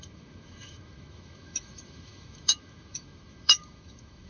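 Four sharp clicks and clinks from cooking gear being handled, the last one the loudest, over a steady low rumble.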